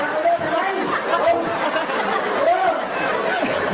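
Crowd of spectators chattering, many overlapping voices with no single clear speaker.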